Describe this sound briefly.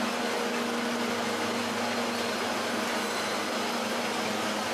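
Steady construction-site and city traffic din.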